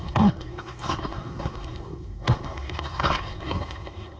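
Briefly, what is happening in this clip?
Hands digging and scraping in dry sand, with three sharp knocks spaced out across the stretch.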